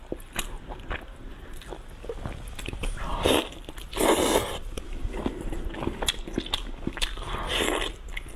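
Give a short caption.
Close-miked eating sounds: wet chewing, smacking and mouth clicks as cooked meat is chewed, with a few longer noisy bursts now and then.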